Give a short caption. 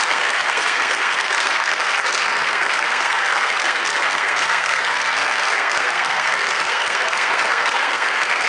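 Audience applauding: steady, dense clapping at an even level.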